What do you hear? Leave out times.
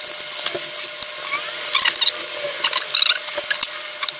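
Clicks, knocks and rustling from handling an Invision metal monitor arm and its parts while it is fitted to the back of a monitor, with many sharp clicks close together throughout.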